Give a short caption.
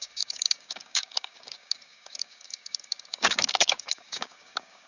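Crescent wrenches and metal fittings clinking and scraping as the old kitchen faucet's supply-line connections are worked loose: a busy, irregular run of small metallic clicks and rattles.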